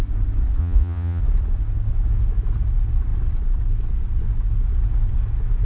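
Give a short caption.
Vehicle driving up a rough gravel mountain road: a steady low rumble of engine and tyres on gravel.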